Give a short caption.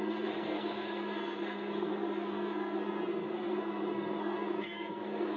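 Komatsu PC650-5 hydraulic excavator's diesel engine running steadily under load as the machine swings and dumps its bucket into a dump truck trailer.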